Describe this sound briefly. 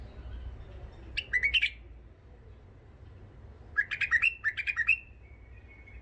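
White-eared bulbul singing in a rough voice.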